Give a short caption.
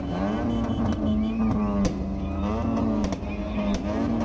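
Modified car engine held at high revs while drifting on dirt.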